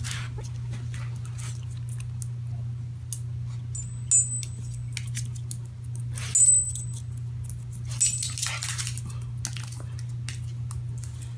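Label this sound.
dog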